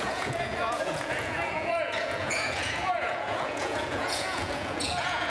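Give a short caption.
Live basketball game in a gym: a basketball dribbled on the hardwood court, with voices from players and the crowd echoing through the hall.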